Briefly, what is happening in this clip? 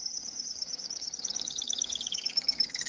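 A 27/64 drill bit boring through a plastic-stabilized wood pen blank, squealing loudly at a high, wavering pitch.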